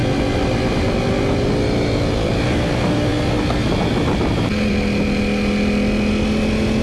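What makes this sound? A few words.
motorcycle engine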